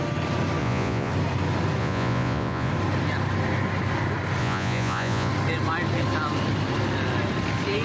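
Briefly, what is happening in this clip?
Auto-rickshaw engine running with a steady low drone, mixed with road and wind noise, heard from inside the open cabin while it drives through traffic.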